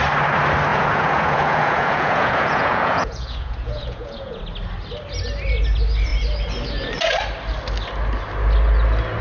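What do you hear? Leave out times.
Road traffic passing on the street alongside, swelling and fading several times, with wind rumbling on the microphone. A few sharp knocks.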